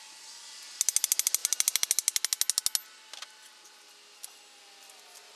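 A rapid, even run of about twenty sharp clicks, roughly ten a second, lasting about two seconds.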